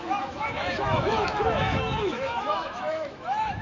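Several voices shouting and calling out at once during a rugby match, overlapping and unintelligible.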